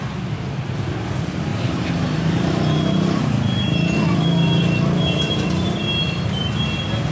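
Road traffic running past, a low rumble that swells about halfway through and then eases, with a run of short, high-pitched beeps at two alternating pitches from about two and a half seconds in.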